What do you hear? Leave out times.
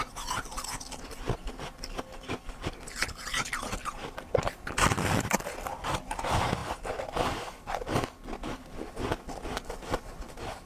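Soft freezer frost crunching and squeaking as it is squeezed in the fingers and eaten: a dense run of fine crackles.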